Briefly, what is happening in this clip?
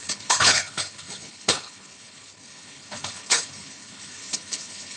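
Shrimp and green chilies frying in a pan on a gas stove, a steady sizzle, with scattered sharp clicks and knocks of the wooden spatula and the glass lid against the pan.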